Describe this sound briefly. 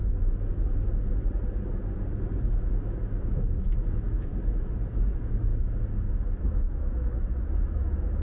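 Car being driven.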